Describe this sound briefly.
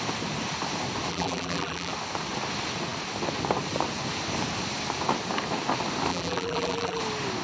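Steady rush of dog-sled runners sliding over snow at speed, with wind buffeting the microphone.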